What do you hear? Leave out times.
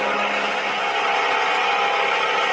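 Archdale vertical milling machine running.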